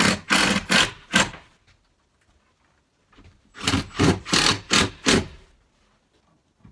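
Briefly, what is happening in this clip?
A power drill-driver driving screws through a plywood cabinet into the van's plywood-lined wall.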